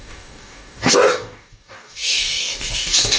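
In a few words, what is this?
dog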